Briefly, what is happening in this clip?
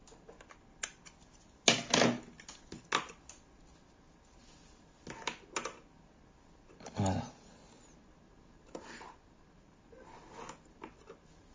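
Scattered light plastic clicks and taps from handling a small wireless door contact sensor, its magnet piece moved against the sensor body.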